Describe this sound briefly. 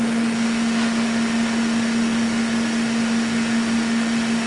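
Steady electrical hum at one unchanging low pitch.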